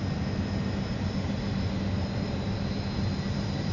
Night drones, insects, distant voices.
Telinga Parabolic stereo mic. Dat recorder